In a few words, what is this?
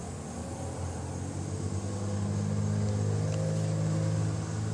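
vehicle engine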